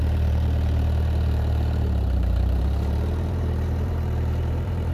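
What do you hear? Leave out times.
Diesel engines of heavy earthmoving machinery running steadily with a low drone.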